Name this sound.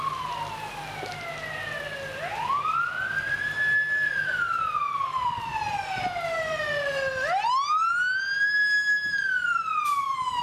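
siren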